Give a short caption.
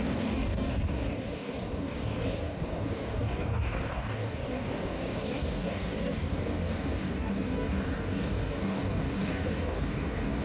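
Outdoor city street ambience.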